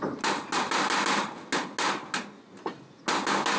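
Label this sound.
hammer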